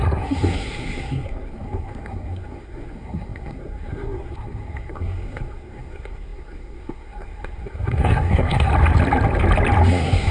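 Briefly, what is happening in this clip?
Scuba diver breathing through a regulator, heard underwater.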